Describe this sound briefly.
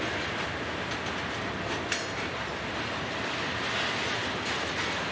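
Freight cars rolling past with a steady rumble of wheels on rail.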